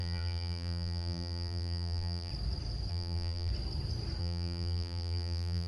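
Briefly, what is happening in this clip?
Insects droning steadily in one high-pitched tone, over a low rumble.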